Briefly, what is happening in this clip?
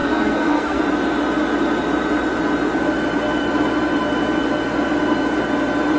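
Steady hiss with a low hum and faint steady whining tones, unchanging throughout: the background noise of an old home-video tape recording.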